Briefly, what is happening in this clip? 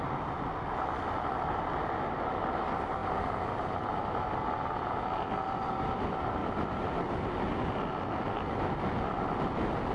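Yamaha Sniper 150 motorcycle riding at a steady speed, its single-cylinder engine running under wind rush on the rider's microphone.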